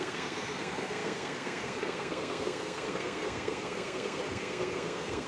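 Steady, even background noise with a few faint low thuds near the end.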